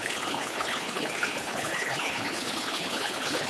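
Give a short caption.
Steady trickling of a small stream.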